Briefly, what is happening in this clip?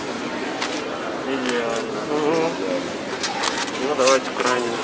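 Luggage being handled on a hard floor.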